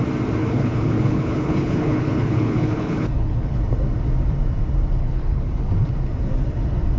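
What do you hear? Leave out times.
Cabin noise inside a Boeing 747-400 taxiing on the ground: a steady low rumble of the engines and airframe.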